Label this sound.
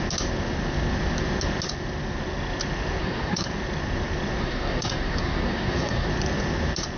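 laptop keyboard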